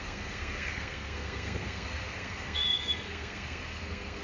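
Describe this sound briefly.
Steady road traffic noise: a continuous low rumble of passing vehicles.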